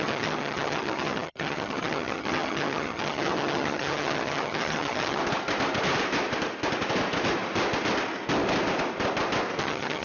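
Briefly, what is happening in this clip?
Fireworks crackling: a dense, continuous run of rapid pops, loud throughout.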